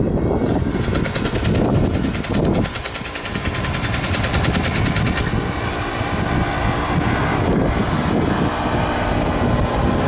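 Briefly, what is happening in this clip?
Paramotor (powered paraglider) engine and caged propeller droning overhead in a steady, pitched hum.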